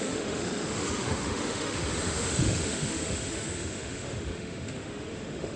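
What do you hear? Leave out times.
Steady rushing of surf breaking on a sandy beach, mixed with a low, fluttering rumble of wind on the microphone.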